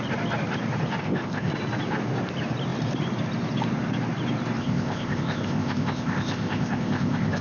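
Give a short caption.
A dog panting, faint and steady, with light scattered clicks underneath.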